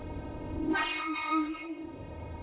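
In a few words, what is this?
train horn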